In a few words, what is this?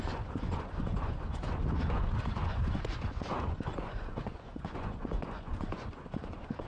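horse hooves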